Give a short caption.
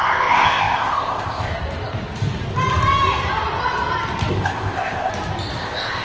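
Gymnasium sounds during a volleyball match: volleyballs thumping on the hardwood floor and voices echoing in the large hall.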